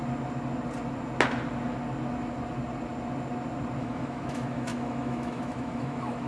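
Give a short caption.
Steady machine hum under a few light clicks and taps as fish fillets are laid on foil on a pellet grill's grate.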